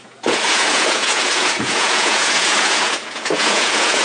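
Crumpled brown kraft packing paper crackling and rustling as hands dig through a cardboard box, starting suddenly about half a second in.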